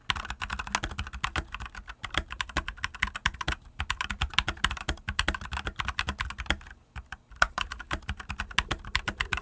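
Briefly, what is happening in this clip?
Continuous typing on a stock NextTime X68 mechanical keyboard with JWK T1 tactile switches and dye-sub PBT Cherry-profile keycaps: a dense run of key clacks, with a few brief pauses.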